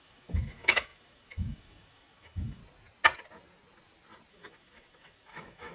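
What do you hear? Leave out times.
Small hand screwdriver driving the tiny screws that hold a replacement battery in a MacBook's lower case: faint scattered clicks and scrapes of the tip on the screw heads and plastic.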